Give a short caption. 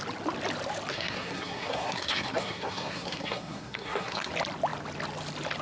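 Kayak paddling on lake water: the blades dip and pull through the water.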